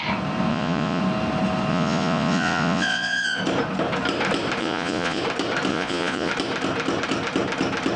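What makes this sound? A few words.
hammer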